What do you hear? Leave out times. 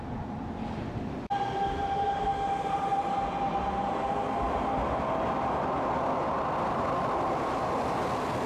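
Hanshin Main Line trains running through the station at speed without stopping: a steady rumble of wheels on rail with clattering over the rail joints.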